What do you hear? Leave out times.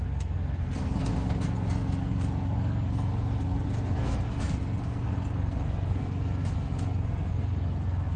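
Detroit Diesel 8V92 two-stroke V8 of a Kenworth K100E cab-over truck under way, heard from inside the cab. The engine note steps up and down in pitch several times as it pulls.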